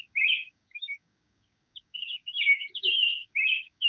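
A songbird chirping in quick runs of short, bright notes, pausing for about a second partway through before starting again.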